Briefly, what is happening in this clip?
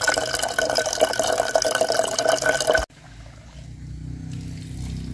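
A thin stream of water from a bamboo pipe pours and splashes into a metal kettle, filling it with a steady ringing splash.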